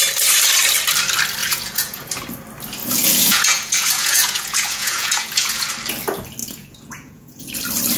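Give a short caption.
Water from a kitchen tap running into a steel pot of dried chickpeas as they are rinsed, the water tipped out of the pot into a stainless steel sink.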